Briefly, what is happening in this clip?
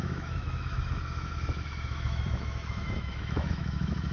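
Royal Enfield Interceptor 650's parallel-twin engine running as the bike rides a rough dirt trail, easing off a few times. Scattered knocks and clatter come from the bike going over stones and ruts.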